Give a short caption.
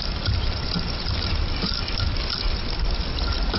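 Mourning doves pecking at sunflower seed on a wooden platform feeder: an irregular run of small clicks as seeds are picked and shifted.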